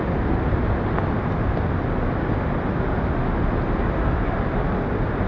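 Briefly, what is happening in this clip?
Steady city street noise: a continuous hum of traffic with no distinct events.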